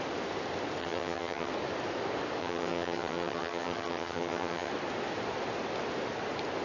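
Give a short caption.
River Conwy in spate rushing through a rocky gorge: a steady rush of fast white water.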